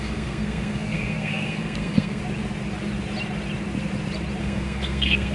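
A few faint, short bird chirps, about a second in and again near the end, over a low steady hum.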